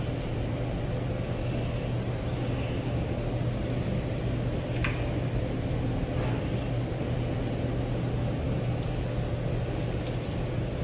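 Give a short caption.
Steady low mechanical hum under a few light clicks and taps from a plastic seasoning shaker being handled and shaken.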